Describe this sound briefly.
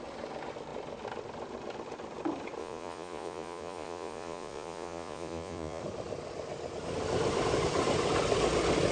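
Stainless-steel vibratory screener running while sifting breadcrumbs.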